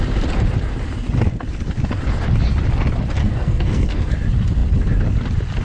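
Wind buffeting an action camera's microphone while a YT Decoy e-mountain bike descends a dirt trail at speed, with tyre rumble and a few sharp knocks and rattles from the bike over bumps.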